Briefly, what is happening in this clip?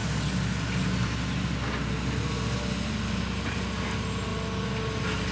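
Two hydraulic excavators, a Hitachi EX200-5 LC and a Sumitomo SH120 long reach, running their diesel engines steadily while digging.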